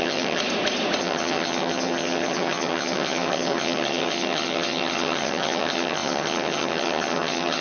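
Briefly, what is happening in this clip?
Power hammer striking a red-hot bar of railroad-car spring steel held in tongs, a rapid, steady run of blows with no break.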